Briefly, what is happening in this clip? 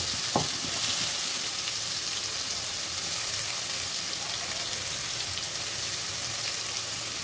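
Onion and garlic paste dropped into hot mustard oil in a non-stick kadhai.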